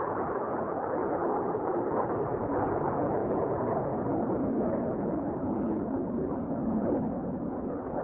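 Steady, loud engine noise from a formation of air show display aircraft flying overhead, trailing smoke.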